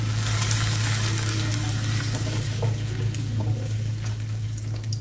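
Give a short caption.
Hot oil and stir-fried capsicum and onion sizzling in a nonstick pan, the sizzle slowly dying away as the pan comes off the heat.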